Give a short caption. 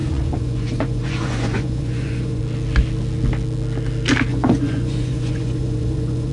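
Steady low electrical hum from the workbench, with a few faint clicks and small knocks from handling equipment.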